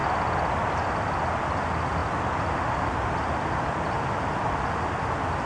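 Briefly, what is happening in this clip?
American woodcock in its display flight, a faint high trill of short chirps repeating steadily, above a steady background hiss that is louder than the bird.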